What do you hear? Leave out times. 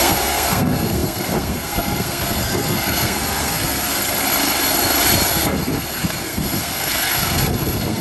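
Agusta A109E Power twin-turbine helicopter running on the ground with its main rotor turning: a steady high turbine whine over the rotor noise.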